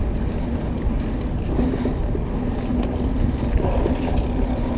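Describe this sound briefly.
Mountain bike rolling along a dirt singletrack: the tyres give a steady rolling rumble on the dirt.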